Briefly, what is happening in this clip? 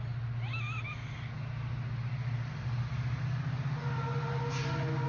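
WDP4B (EMD GT46PAC) diesel locomotive approaching, its 16-cylinder two-stroke engine a steady low drone that grows louder as it nears.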